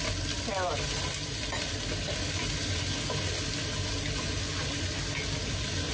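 Chopped onion, celery and carrots sizzling in hot olive oil in a pot while a wooden spoon stirs them, with a few sharp clicks, the loudest about one and a half seconds in.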